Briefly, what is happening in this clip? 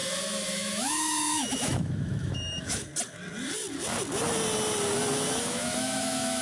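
Radio-controlled car's motor, heard from a camera riding on the car, its pitch rising and falling again and again as the throttle is worked, over a constant rough noise.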